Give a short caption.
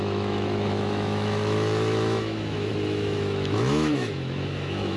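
Honda CG 160 Start motorcycle's single-cylinder four-stroke engine running steadily while being ridden on a rough dirt track.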